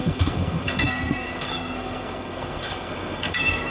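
Level crossing warning bell struck repeatedly, single ringing strokes about a second or more apart, with a steady low motor hum as the barrier boom lowers, stopping shortly before the end; some low thumps in the first half second.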